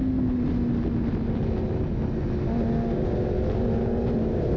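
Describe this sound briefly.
Sport motorcycle engine heard from on board at track speed under heavy wind rush, its pitch rising and falling with the throttle.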